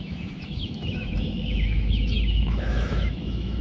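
Birds chirping and calling in quick, overlapping chirps, over a low steady rumble.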